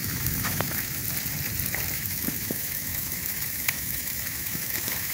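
Light rain falling: a faint, steady patter with a few scattered drop ticks.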